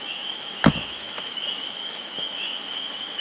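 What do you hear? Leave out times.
A frog chorus calling without a break, a dense high trilling, over the patter of rain with scattered drop ticks.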